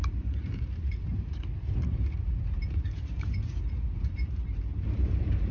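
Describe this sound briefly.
Vande Bharat Express electric trainset running at speed, heard from inside the coach: a steady low rumble with light clicks and rattles over it.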